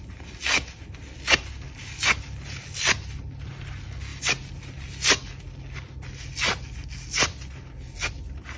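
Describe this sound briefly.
The soapy inner foam of a microfiber car sponge being ripped apart by hand.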